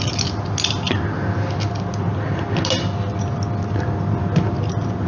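A few faint clicks and light metal handling sounds as a metal spit clamp is worked through a piglet carcass onto the rotisserie spit, the sharpest click about two and a half seconds in.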